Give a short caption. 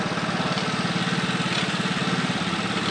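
Engine of a small open vehicle running steadily with an even, rapid pulsing beat.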